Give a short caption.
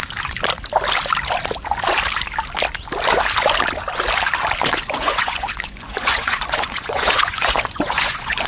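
Shallow rocky hill stream trickling and splashing over stones, a steady wash with many small irregular splashes.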